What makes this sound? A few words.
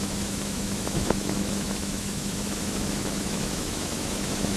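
film soundtrack noise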